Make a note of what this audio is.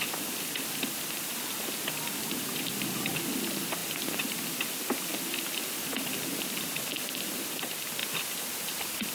Falling Snow Recorded with a Hydrophone
Falling snow recorded with an Aquarian Audio H2a Hydrophone that was covered by snow that had already fallen and settled. Snow continued to fall and can be heard hitting the location of the hydrophone.
Recorded in the UK on the evening of 11th December, 2022.
The hydrophone was attached to a Zoom F6.
snow, falling-snow, winter, weather, cold